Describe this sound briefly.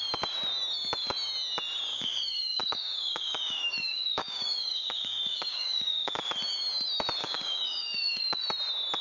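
Consumer fireworks going off in a continuous barrage.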